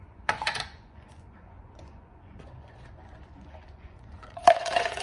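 Lemonade with ice and berries being poured from a jar into a clear plastic cup: a sudden splash and rattle of ice starts near the end and keeps running. About half a second in, there is a short clatter of clicks.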